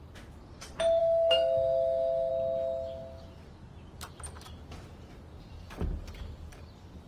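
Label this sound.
doorbell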